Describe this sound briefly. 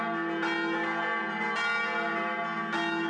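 Church tower bells ringing a continuous peal, rung by hand by ringers in the belfry: several bells sound together.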